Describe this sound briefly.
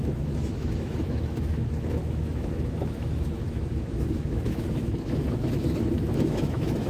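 Car engine running with tyre and road noise, heard from inside the cabin while driving steadily along an unpaved road: a continuous low drone.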